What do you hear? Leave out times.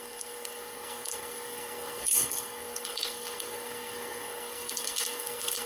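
Small metal clicks and clinks from a security screwdriver with a star-shaped bit working the screws out of the back of a padlock.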